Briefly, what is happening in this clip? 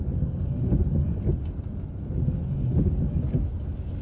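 Steady low rumble of a car's engine and tyres while driving, heard inside the car's cabin.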